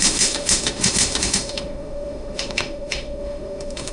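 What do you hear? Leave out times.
Typewriter keys striking in quick bursts of typing separated by pauses.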